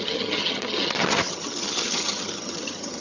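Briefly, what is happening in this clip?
Aquarium water splashing and sloshing as a piranha is wrestled out of it.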